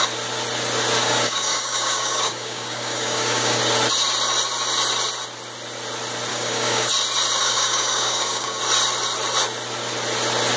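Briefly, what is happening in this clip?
Belt grinder running with a forged steel hammer head pressed against the belt, a steady grinding hiss over the motor hum that swells and dips as the faces and sides are ground clean.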